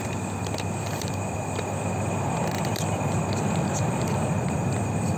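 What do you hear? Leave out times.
Steady insect chirring, such as crickets, over a low hiss.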